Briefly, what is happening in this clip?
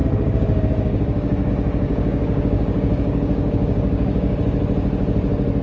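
Boat's inboard engine running steadily close by.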